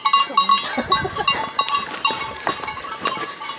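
Goats bleating, with a loud bleat right at the start. Repeated short ringing clinks follow through the rest.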